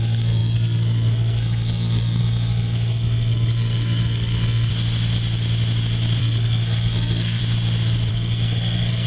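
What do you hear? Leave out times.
Bellanca Super Viking's single piston engine and propeller heard from inside the cabin in flight: a loud, steady drone with a deep low hum and airflow hiss over it, holding constant power throughout.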